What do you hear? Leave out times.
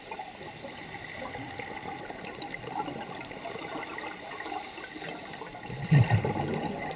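Underwater sound of a scuba diver's regulator breathing.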